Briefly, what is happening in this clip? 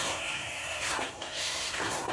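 Silicone spatula stirring and scraping thick rice-flour porridge in a metal wok, with soft irregular squelches and scrapes as the stiff, nearly cooked batter is folded.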